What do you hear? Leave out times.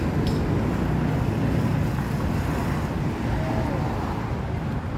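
Steady low rumble of distant road traffic.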